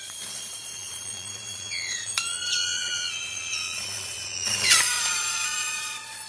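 Overhead power-line wire burning after a short circuit: a low steady electrical buzz under thin high whistling tones that jump in pitch in steps, with sharp cracks about two and four and a half seconds in.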